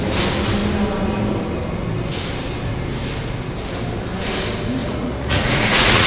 Düsseldorf, Ehrenhof, Museum Kunstpalast, media exhibition - düsseldorf, ehrenhof, media exhibition
media exhibition - paik award 2010 within the nam june paik exhibition - here sounds of a plastic bag motor installation
soundmap d - social ambiences, art spaces and topographic field recordings